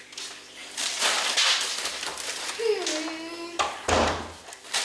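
An interior wooden door bangs shut about four seconds in, the loudest sound, with a short stretch of plastic-bag rustling before it.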